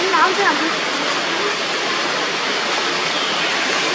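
Steady hiss of outdoor background noise, with a brief voice-like sound about half a second in.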